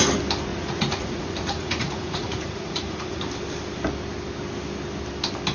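Typing on a slim low-profile computer keyboard: irregular keystrokes, busier in the first three seconds, then a pause and two more taps near the end.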